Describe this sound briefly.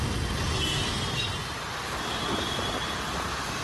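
Busy city road traffic.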